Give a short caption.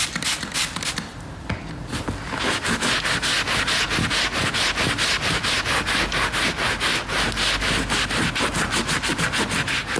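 Bamboo cleaning pad rubbed back and forth over a leather sofa cushion wet with foaming leather cleaner, in quick, even strokes that lift the surface dirt.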